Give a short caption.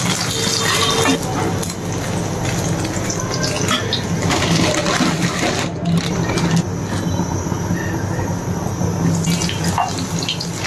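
Water running in a kitchen sink, with knocks and clinks of dishes and utensils.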